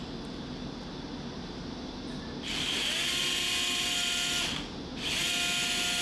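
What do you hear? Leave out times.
Cordless surgical power drill driving a pin into a dog's sacrum, in two runs.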